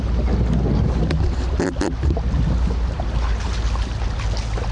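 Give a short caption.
Shallow creek water rushing over a riffle and splashing around wading legs and a towed kayak, with scattered short splashes. Wind buffets the microphone throughout as a steady low rumble.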